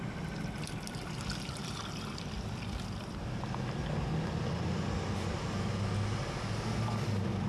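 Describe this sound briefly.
Soapy water trickling as it is poured from a plastic measuring cup into an upright PVC pipe fitting.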